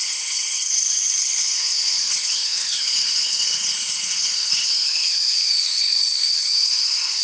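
Angle grinder with a cutting disc running at speed, a steady high whine; its pitch dips and recovers about two seconds in. The sound cuts off suddenly near the end.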